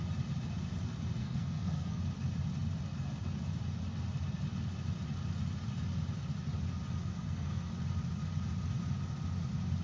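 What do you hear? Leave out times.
Kubota rice combine harvester's diesel engine running steadily under load as it cuts and threshes rice in soft, muddy ground: an even low rumble with a faint steady whine over it.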